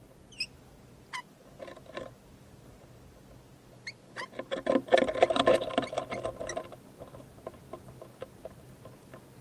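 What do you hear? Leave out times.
Rainbow lorikeets biting and chewing at fruit.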